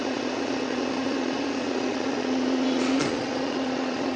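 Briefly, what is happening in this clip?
Pinacho Rhino 325 CNC lathe running with a steady mechanical hum as its tailstock quill drives out.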